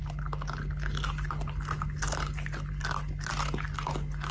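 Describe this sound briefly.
Dogs chewing crunchy treats: a quick, uneven run of crisp crunches over a faint steady low hum.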